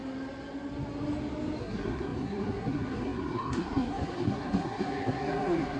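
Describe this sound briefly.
Mumbai suburban EMU local train running past close by. Its traction motors give a whine that rises steadily in pitch as the train picks up speed, over a continuous clatter of wheels on the rails.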